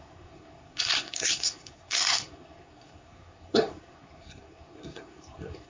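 A clear plastic bag rustling as cotton-ball craft snow is pulled from it and pressed into a box: a few short bursts in the first half, then a single sharp click.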